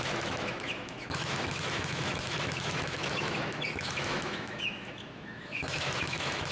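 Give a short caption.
Speed bag being punched in a fast, continuous rattle against its overhead rebound platform.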